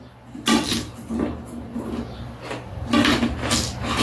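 Knife clicking and tapping against a plate while slicing Korean melon (chamoe): one sharp tap about a second in, then several more near the end.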